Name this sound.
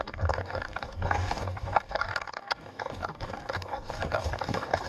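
footsteps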